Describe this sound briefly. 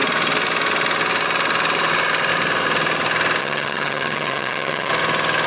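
Kubota RT120 walking tractor's single-cylinder diesel engine starting up.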